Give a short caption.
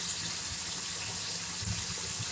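Flour-coated macaroni deep-frying in hot cooking oil: a steady, soft sizzle.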